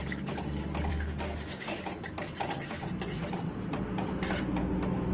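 Cornflour slurry pouring into sauce in a metal kadhai while a spoon stirs it, with frequent scrapes and clicks of the spoon against the pan and a steady low hum underneath.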